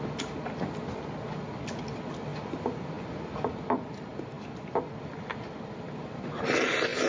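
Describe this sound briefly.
Eating sounds close to the microphone: chewing and mouth noises, with short clicks and a few louder scrapes of food and fingers on a ceramic plate, over a steady room hum.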